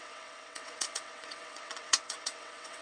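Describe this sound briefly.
Chef's knife chopping a carrot on a wooden end-grain cutting board.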